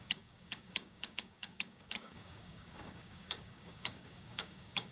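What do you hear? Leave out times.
Microwave oven door-interlock microswitches clicking as their levers are pressed and released by hand. First the old switch, which the owner says is not clicking right and sometimes doesn't click back, gives about nine quick, uneven clicks.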